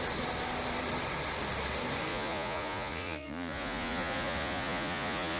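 Small waterfall pouring over a rock ledge into a plunge pool: a steady rush of falling water, with a short dip in level about three and a half seconds in.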